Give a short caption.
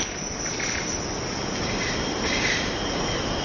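Steady, high-pitched drone of tropical forest insects in two high tones.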